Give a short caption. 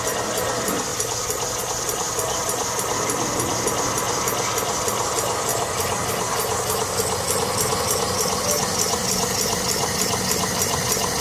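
Homemade twin-cylinder mini steam engine running fast and steady: a rapid, even stream of exhaust puffs with hiss and a light mechanical clatter.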